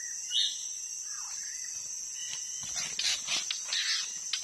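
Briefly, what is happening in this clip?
White-rumped shama singing a varied string of whistled phrases and chirps, over a steady high-pitched drone.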